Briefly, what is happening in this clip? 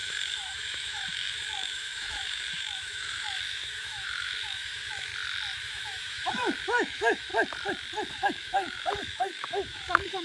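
Night chorus of frogs and insects.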